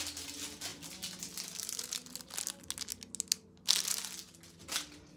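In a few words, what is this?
plastic packaging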